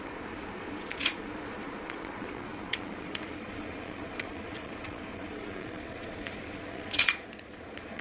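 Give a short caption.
Homemade wrist-mounted hidden blade, built from an old switchblade, giving a series of sharp metallic clicks and rattles as the blade mechanism snaps out and back.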